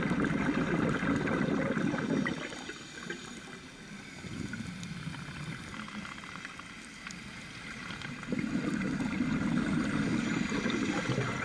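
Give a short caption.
Scuba diver breathing through a regulator underwater: four bursts of exhaled bubbles rushing and gurgling.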